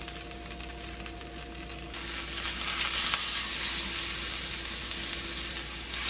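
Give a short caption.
Pork tenderloin sizzling in hot oil in a nonstick frying pan.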